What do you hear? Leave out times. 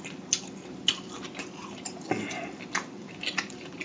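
Fingers picking through seafood boil soaked in butter sauce and lifting out a piece of shelled seafood: scattered short sticky clicks, with sauce dripping off the piece.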